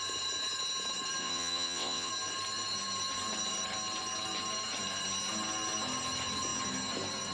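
Electric alarm bell with a red metal gong, its striker hammering continuously to give a steady, loud ringing that starts suddenly: an alarm being raised.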